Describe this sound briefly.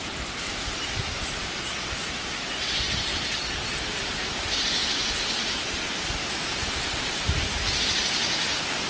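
Insects chirping.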